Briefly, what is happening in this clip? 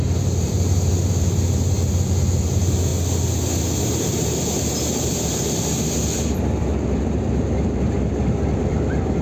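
Diesel locomotives running with a steady low engine drone.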